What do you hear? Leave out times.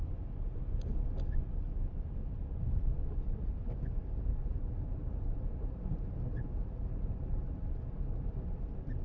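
Steady road noise inside a car cruising on a wet dual carriageway: tyres on the wet surface and the engine running.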